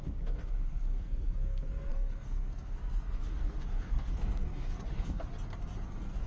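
Mazda T4000 truck's engine and road noise heard from inside the cab while driving: a steady low drone with a rushing hiss above it.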